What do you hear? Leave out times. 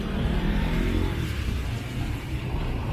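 Street traffic passing: a steady low rumble.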